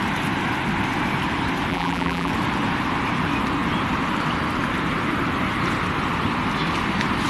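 Floodwater rushing past in a broad, muddy torrent: a steady, even wash of water noise.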